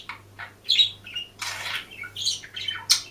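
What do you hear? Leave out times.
Budgerigar warbling: a continuous run of rapid chirps, clicks and squawks.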